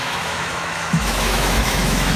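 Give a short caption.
Small sedan driving off slowly.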